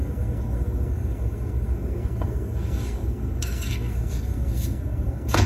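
Hands handling a gordita on a comal: a brief scrape a little past halfway and a light knock near the end, over a steady low hum.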